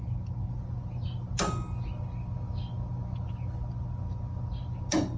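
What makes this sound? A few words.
relay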